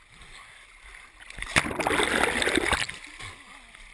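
Muddy water splashing and churning close to a head-mounted camera as the wearer wades and ducks through the water obstacle, with a loud surge of splashing from about one and a half seconds in that lasts about a second.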